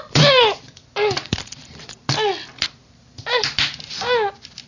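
A boy's short, high frightened cries, about six of them, each falling in pitch, with a few sharp knocks between them as the camera is jostled.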